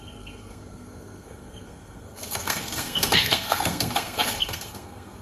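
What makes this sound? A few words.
chicken wings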